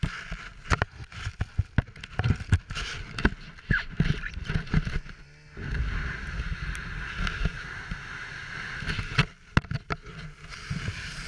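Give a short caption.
Sled sliding and bumping over snow behind a snowmobile.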